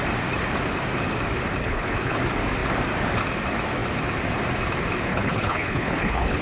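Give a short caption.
Diesel multiple unit running along a station platform, heard from on board.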